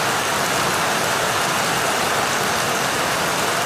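A steady, even rushing noise, water-like, that begins abruptly and eases off near the end.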